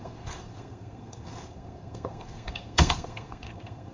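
Computer keyboard being typed on: a handful of scattered keystrokes, with one louder keystroke about three seconds in.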